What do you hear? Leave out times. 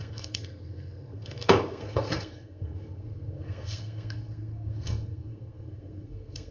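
A series of short clicks and knocks from kitchen things being handled and set down, likely the baking tray being brought up to the bowl.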